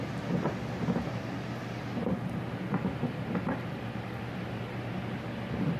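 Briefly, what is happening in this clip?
Husky puppy gnawing on a hard chew stick: irregular chewing sounds, with a few sharp clicks of teeth on the chew.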